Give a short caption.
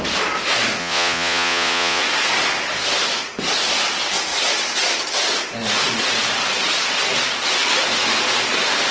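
A block of polystyrene foam rubbing and scraping in continuous strokes over a fresh cement-plastered wall, floating the plaster smooth.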